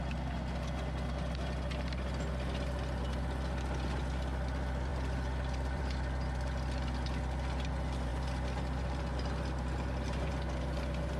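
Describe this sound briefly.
Case DX40 compact tractor's diesel engine running at a steady speed, powering a rear-mounted rototiller.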